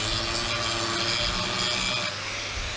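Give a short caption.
Angle grinder grinding on the steel disc of a Panther tank road wheel, taking the paint off to find the original bolt holes. It runs steadily, its pitch wavering under load.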